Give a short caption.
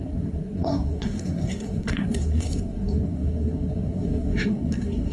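Shaving cream squeezed from a plastic tube onto slime: scattered small squelching clicks and crinkles.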